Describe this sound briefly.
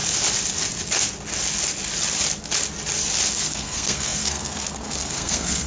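A few light clicks.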